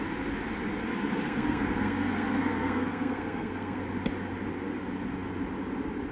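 Airbus A400M Atlas's four TP400 turboprop engines, with their eight-bladed propellers, running at takeoff power as the aircraft climbs away: a steady dense drone with a low hum underneath. A brief click is heard a little past the middle.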